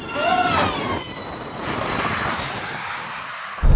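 High-pitched whine of a racing camera drone's electric motors, falling steadily in pitch over the first two seconds as it flies past, then fading into a steady rushing noise.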